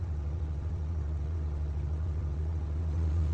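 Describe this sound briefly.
Semi-truck engine and road noise inside the cab while cruising on the highway.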